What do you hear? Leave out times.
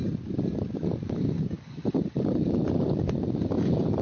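Wind buffeting the microphone on a moving boat.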